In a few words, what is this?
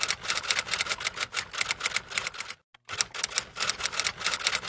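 typewriter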